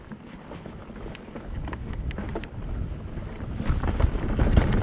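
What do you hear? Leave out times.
Mountain bike rolling over a rough grassy track.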